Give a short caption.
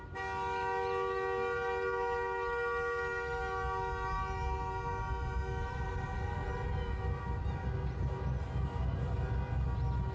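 Vehicle horns sounding a chord of two pitches over the rumble of traffic.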